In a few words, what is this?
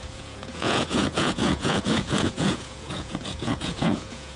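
knife sawing foam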